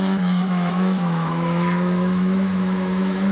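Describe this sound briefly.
Skoda 130 rally car's rear-mounted 1.3-litre four-cylinder engine running hard at high revs through several passes. Its pitch rises through the gears, drops sharply on braking and climbs again under acceleration.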